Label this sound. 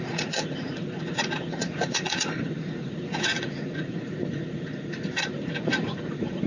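tool handling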